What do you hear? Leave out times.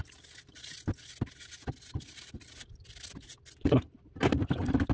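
Brush scrubbing oily grease off rotary-hammer parts with paint thinners, in quick irregular strokes with a few sharper knocks.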